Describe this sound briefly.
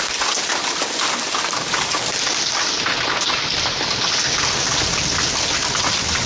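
Steady rain falling: a dense patter of drops, with a low rumble in the later part.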